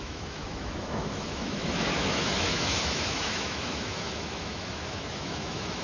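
Ocean surf: a steady rushing wash of waves that swells to its loudest about one and a half to two and a half seconds in, then settles.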